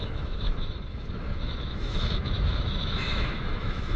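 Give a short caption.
Wind on the microphone and sea water sloshing around a stand-up paddleboard.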